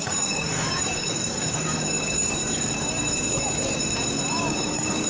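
Volleyball being hit during a rally: a faint sharp hit near the start and a louder one about four and a half seconds in, over outdoor court ambience with faint voices and chirps and a steady high-pitched whine.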